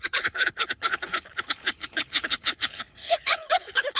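High-pitched laughter in quick, unbroken bursts of several 'ha's a second.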